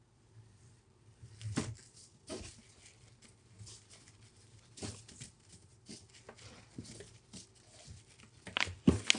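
Cord being untied from a parcel wrapped in brown kraft paper: soft scuffs and rustles as the cord is pulled and slides over the paper. Louder, denser paper rustling starts near the end.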